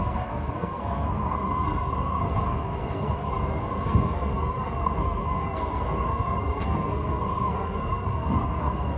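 Singapore MRT C151A train running steadily, heard from inside the carriage: a constant low rumble of wheels on rail with a steady whine over it. One brief click about three and a half seconds in.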